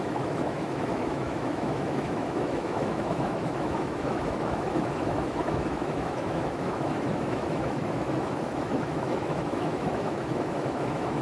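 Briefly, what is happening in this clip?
Clear mountain stream tumbling over rocks in small cascades, making a steady rush of water.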